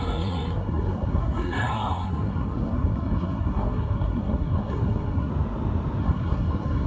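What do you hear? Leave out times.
Steady low road rumble of a moving car, heard from inside the cabin.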